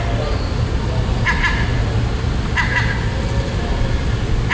Birds, thunder and bells The Hague. - Seagull Chatter
This seagull had a nest on the roof next door and it was making these sounds all day for a week.
Binaural recording.